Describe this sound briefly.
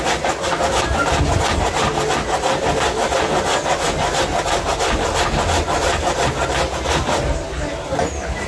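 Cassava root being grated by hand.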